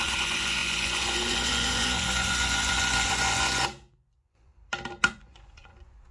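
DeWalt cordless impact driver driving a 110 × 6 mm screw into a wooden beam, running steadily under load for about four and a half seconds and then stopping abruptly as the trigger is released before the screw is fully in. A few light clicks follow.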